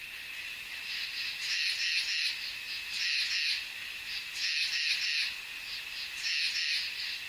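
A frog calling in short groups of two or three quick notes, four times, over a steady high-pitched night chorus. A burst of hiss starts just before the end.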